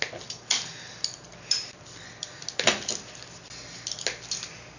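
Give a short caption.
Hand crimping tool clicking and clanking as it closes on solderless terminals on motor wires, with metal tools clinking on the bench. The clicks are sharp and come irregularly.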